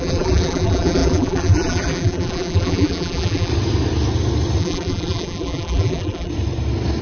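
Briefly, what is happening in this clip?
Freight train of tank cars and double-stack container well cars rolling past close by.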